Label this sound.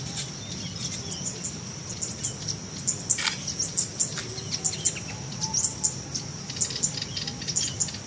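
insects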